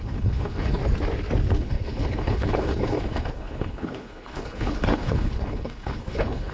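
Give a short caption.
Wind buffeting the action camera's microphone over the rumble and rattle of an electric mountain bike riding a rough dirt singletrack, with tyres on loose stones and the bike jolting over bumps.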